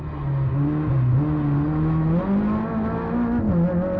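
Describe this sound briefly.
Renault Clio Sport rally car's four-cylinder engine heard from inside the cabin under hard driving.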